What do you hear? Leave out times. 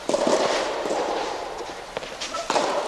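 Soft tennis rally.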